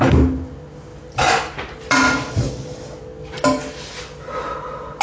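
Kitchenware handled on a counter: a cooking pot set down, then a few separate knocks and clinks of pots and utensils, the loudest a sharp ringing clink about two seconds in.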